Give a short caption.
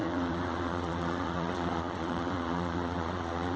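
Steady background room noise: a constant low hum under an even rush.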